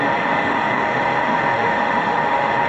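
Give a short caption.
Connex CB radio receiving steady interference: a hiss layered with many steady tones and no voice through it. It is bad interference that is on every channel.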